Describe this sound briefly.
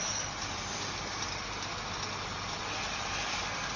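Wood lathe running with a hand chisel cutting into a spinning wooden spindle: a steady motor hum under a rough scraping hiss from the cut.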